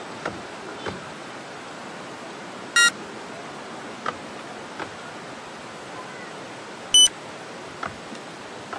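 Three short, high-pitched squeaks or beeps about four seconds apart, each at a different pitch, with a few faint clicks over a steady low hiss.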